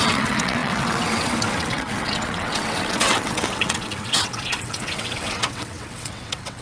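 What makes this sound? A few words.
coolant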